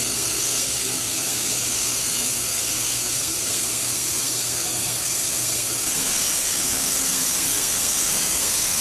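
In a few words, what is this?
hiss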